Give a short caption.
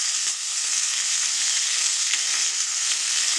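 Onion paste sizzling in hot oil in a steel kadai, with a metal spatula scraping and clicking against the pan as it is stirred.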